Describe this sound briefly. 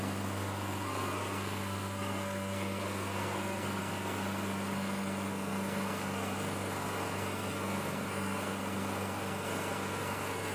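Reciprocating compressor of a chiller running steadily: a loud, even machine hum with no change in pace.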